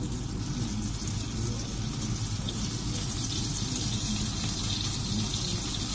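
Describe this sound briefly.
Oat-flour-coated okra pods sizzling steadily as they shallow-fry in oil in a pan.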